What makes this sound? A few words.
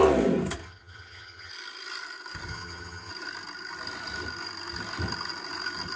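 chainsaw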